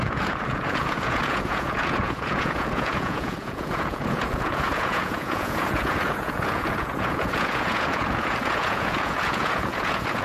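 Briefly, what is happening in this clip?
Steady rushing wind noise on the microphone of a camera moving along a road, mixed with the noise of the vehicle carrying it.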